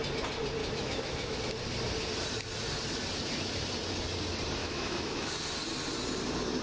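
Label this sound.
electric train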